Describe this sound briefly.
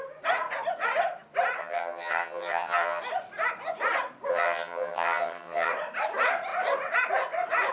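A pack of dogs barking and yipping at once, a dense, unbroken chorus of overlapping calls with some whining mixed in.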